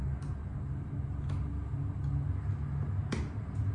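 Schindler hydraulic elevator car travelling down, a steady low hum and rumble from the car and its hydraulic drive. Faint ticks can be heard, with one sharp click about three seconds in.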